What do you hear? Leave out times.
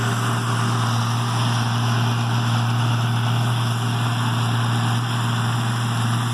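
Diesel engine of a Tigercat 720E wheeled feller buncher running steadily as the machine works the stand, a strong low drone throughout.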